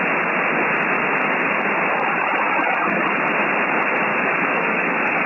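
Steady shortwave static from an RTL-SDR receiver tuned to the 20-meter ham band in upper sideband: an even hiss through the receiver's narrow sideband filter, with no station readable on the frequency.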